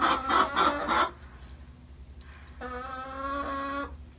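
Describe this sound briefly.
Domestic hens clucking in several bouts of low, rapidly pulsed calls.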